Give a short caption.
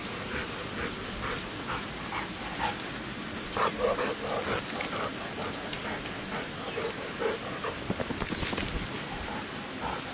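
Cicadas droning steadily at a high pitch.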